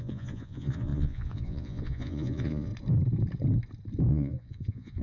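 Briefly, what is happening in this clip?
Muffled underwater water noise picked up by a submerged camera: low rumbling and sloshing that swells and fades with the water's movement, with a few dull knocks.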